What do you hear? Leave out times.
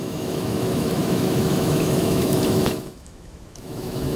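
Floodwater draining into a street storm drain, heard as a steady rush of water under a constant engine hum.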